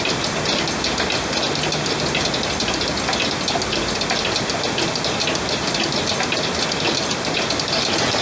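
Several mechanical pendulum cuckoo clocks ticking at once, among them a vintage Lötscher Brienz chalet clock. Their ticks fall out of step with each other, giving a dense, uneven clatter of clicks.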